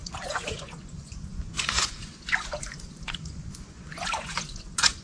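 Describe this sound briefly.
Kayak paddle strokes in shallow water.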